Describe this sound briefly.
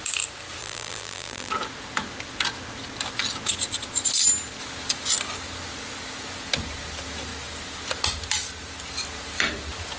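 Small metal clicks, taps and light scrapes of hand tools and loose parts on a Konica L 35mm film camera being taken apart, as its chrome top cover is worked loose. The clicks come singly and irregularly.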